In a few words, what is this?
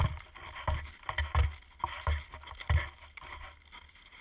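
footsteps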